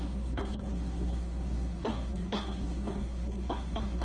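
Chalk tapping and scratching on a blackboard in short, irregular strokes as something is written, over a steady low electrical hum.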